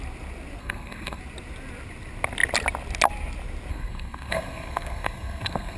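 Sea water lapping and sloshing against a camera's waterproof housing at the surface, with scattered sharp clicks, two loud ones near the middle. A faint steady hum joins about two-thirds of the way through.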